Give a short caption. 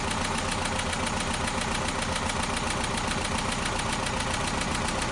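International Harvester 152 slant-four engine idling steadily while its ignition timing is adjusted by turning the distributor.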